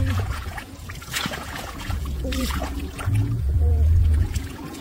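Water splashing and trickling, with a few sharp splashes and brief fragments of a voice.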